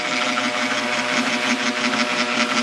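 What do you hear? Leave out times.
Small home-built 12-volt robot mower running on grass: its electric motors whir steadily with several held tones and a fine rapid ticking.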